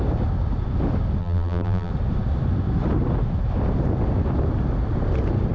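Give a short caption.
Wind buffeting the microphone of a camera riding on a moving bicycle: a steady, loud, low rumble, with scattered brief knocks.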